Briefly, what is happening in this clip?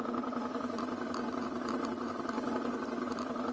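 Ducati Hypermotard's L-twin engine running at a steady pace while the bike rides along a gravel forest track, with many small clicks and knocks throughout.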